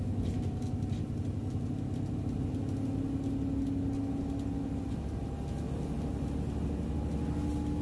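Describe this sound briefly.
Alexander Dennis Enviro400 diesel double-decker bus heard from inside the passenger saloon, its engine and driveline running steadily under way.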